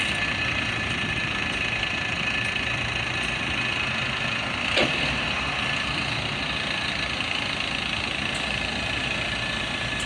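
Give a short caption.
Side-loading recycling truck's diesel engine running slowly and idling, with a steady high whine over the low rumble.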